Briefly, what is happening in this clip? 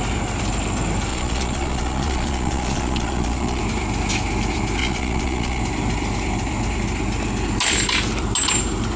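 Diesel engine of a loaded sand tipper truck idling with a steady low rumble.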